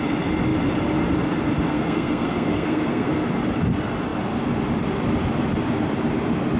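Electric passenger trains running along a brick-arched railway viaduct: a double-deck regional train pulling away while an S-Bahn train rolls past. A steady rumble and hum, with a few short sharp thumps.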